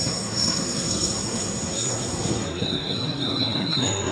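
Insects trilling: several high, thin steady tones that come and go and overlap, over a constant low noise.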